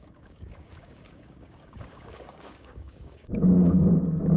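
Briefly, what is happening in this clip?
Muffled underwater sound from a diver's camera.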